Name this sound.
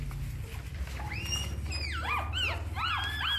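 puppy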